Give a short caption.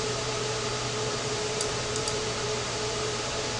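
Steady fan-like hum and hiss of room noise, with a low hum and a faint steady tone running under it.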